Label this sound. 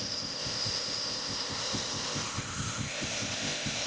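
power tool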